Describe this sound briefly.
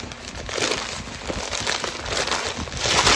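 Crumpled packing paper crinkling and rustling as it is pulled open by hand to unwrap a piece of china.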